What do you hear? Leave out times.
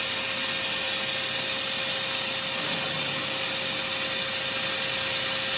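CNC machining center spindle running at 8,000 rpm while an 8 mm ball end mill takes a light finishing cut on a steel ball screw thread, giving a steady hum over a dense hiss.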